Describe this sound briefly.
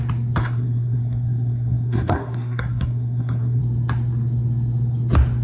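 Manual push-down vegetable chopper pressed down again and again, forcing halved tomatoes through its blade grid.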